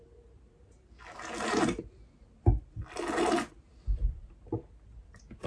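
A taster slurping red wine from a glass, drawing air in through the wine: two hissing slurps, the first about half a second in and the second about two and a half seconds in, with a click between them and a few soft clicks near the end.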